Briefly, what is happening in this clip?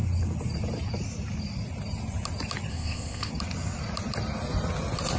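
Insects trilling at a high pitch.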